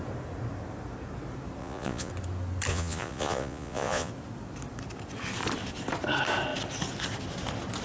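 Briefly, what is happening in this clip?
Handling noise of an ignition wiring harness and a paper instruction sheet on a workbench.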